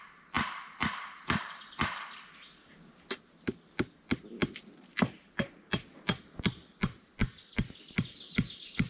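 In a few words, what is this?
wood chopping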